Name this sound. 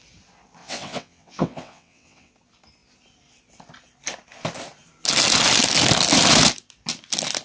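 plastic packaging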